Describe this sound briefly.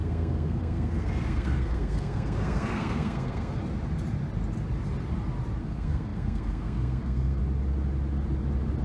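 Car driving in city traffic, heard from inside the cabin: a steady low engine and tyre rumble.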